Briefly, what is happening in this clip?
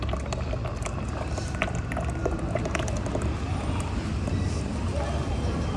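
Freshly pressed sesame oil trickling in a thin stream from the spout of a stone oil press (chekku) into a steel pot, over a steady low rumble from the wooden pestle grinding sesame paste in the stone mortar, with many small scattered clicks.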